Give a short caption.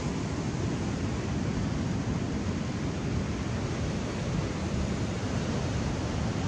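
Rough sea surf breaking and washing over a rocky shore, a steady rushing noise.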